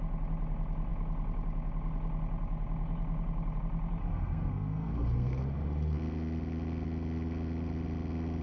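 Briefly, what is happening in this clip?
Light aircraft's piston engine and propeller running, heard from inside the cabin.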